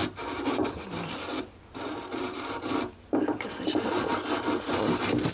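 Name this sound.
wire brush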